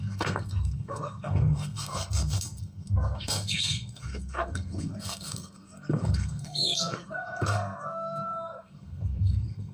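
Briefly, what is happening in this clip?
Large kitchen knife cutting through a raw chicken on a wooden cutting board: repeated scraping cuts and sharp knocks of the blade on the wood.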